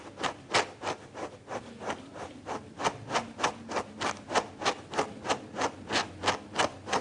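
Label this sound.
grooming brush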